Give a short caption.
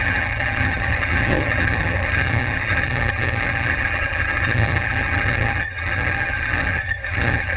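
Drag race car engine idling steadily with a fast, lumpy beat, dipping briefly a few times.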